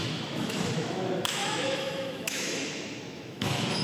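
Three sharp thuds of a volleyball, about a second apart, ringing in a gymnasium hall.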